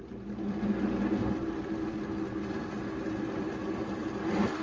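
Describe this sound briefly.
Vitamix blender motor running fast, blending a thick smoothie to mix in cacao nibs.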